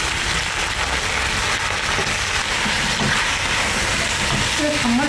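Bone-in lamb pieces sizzling in hot oil in a pot while a spatula stirs and turns them.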